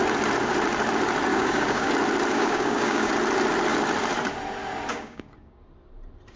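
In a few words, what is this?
money counter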